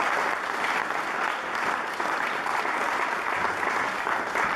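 Applause: many people clapping steadily together.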